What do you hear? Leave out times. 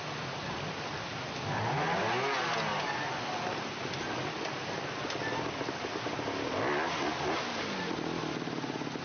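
Trials motorcycle engine revving in repeated short bursts, rising and falling in pitch several times, over the steady rush of a rocky stream.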